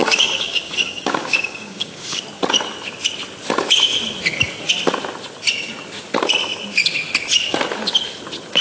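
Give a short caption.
A tennis rally on a hard court.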